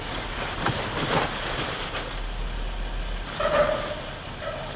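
Plastic sheeting and bubble wrap crinkling and rustling as a man digs through them by hand, with a few sharper scrapes of cardboard and packing paper being shifted, the loudest about three and a half seconds in.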